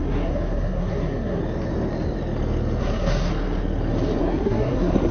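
Axial SCX10 II radio-controlled crawler's electric motor and gear drivetrain running steadily as it drives across dirt, growing a little louder as it comes closer.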